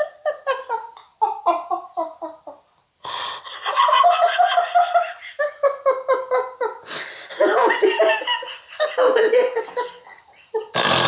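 A woman laughing hard in fits, runs of quick 'ha-ha' pulses falling in pitch, broken by breathy intakes of breath.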